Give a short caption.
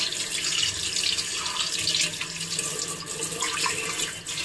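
Water running from a tap into a cement basin, splashing irregularly as a hand rubs and rinses fish under the stream.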